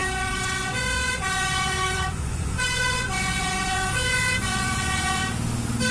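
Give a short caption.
Fire engine's two-tone siren alternating steadily between a high and a low note, breaking off briefly a few times, heard from inside the cab over the truck's engine running.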